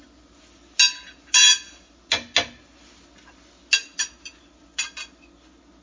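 Metal spoons clinking and tapping against a plastic measuring cup as ground spices are added to lime juice and oil. The sharp clinks come singly and in quick pairs, with a short rattle about one and a half seconds in, and stop about a second before the end.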